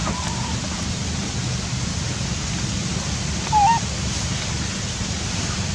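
Two short calls that bend in pitch, a faint one near the start and a louder one about three and a half seconds in, from a bird or an animal, over a steady low outdoor rumble.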